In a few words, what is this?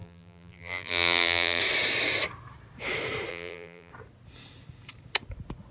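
breathing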